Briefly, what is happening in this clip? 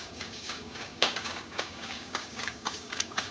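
Irregular light clicks, taps and knocks of handling in a kitchen.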